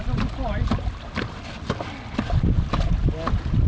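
Wind rumbling on the microphone, with faint talk in the background and repeated sharp clicks and knocks of boots stepping on rock.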